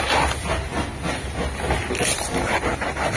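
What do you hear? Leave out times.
Scouring sponge scrubbed back and forth over a soapy fabric-covered car headrest: a continuous run of quick, uneven scrubbing strokes.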